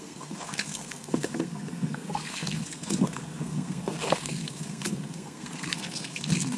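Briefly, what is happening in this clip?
Small waves lapping and slapping irregularly against the side of an inflatable PVC boat.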